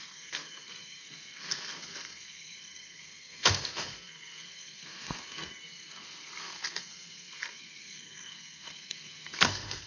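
Forest insects shrilling in several steady high tones, with dry leaf litter and twigs crackling and snapping; two louder snaps, about three seconds in and about nine seconds in.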